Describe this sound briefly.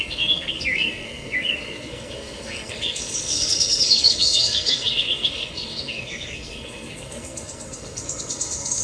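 Outdoor birdsong: many small birds chirping and twittering in quick runs of short, mostly falling notes.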